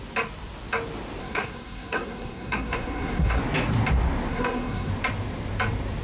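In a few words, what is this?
clock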